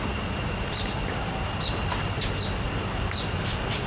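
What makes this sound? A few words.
ambience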